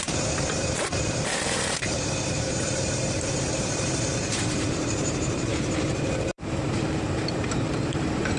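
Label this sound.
hiss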